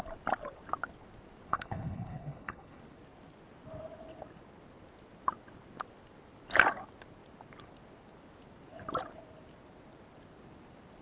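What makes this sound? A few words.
bubbles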